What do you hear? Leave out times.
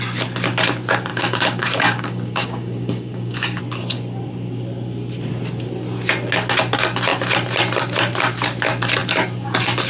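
A tarot deck being shuffled by hand.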